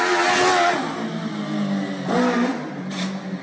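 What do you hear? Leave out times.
A small hatchback's engine revving hard.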